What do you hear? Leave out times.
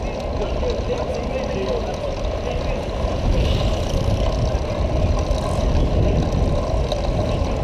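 Steady low rumble of a bicycle rolling over stone paving, heard through a camera mounted on the bike, with a constant patter of small rattles. City street noise runs underneath.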